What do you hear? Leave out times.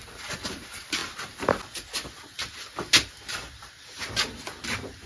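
Scattered light knocks, taps and clicks of things being handled and moved about.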